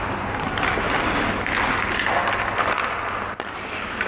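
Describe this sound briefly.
Ice hockey skate blades scraping and carving the ice close by, in repeated hissing strokes.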